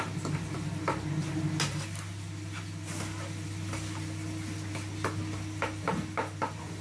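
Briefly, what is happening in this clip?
Scattered light clicks and knocks of kitchen utensils and cookware over a steady low hum.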